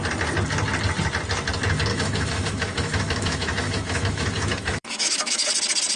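Electrically motorised Hobbies treadle fret saw running steadily, its mechanism beating out a fast, regular rhythm. About four and a half seconds in, this cuts off sharply to fast, even rasping strokes, like filing.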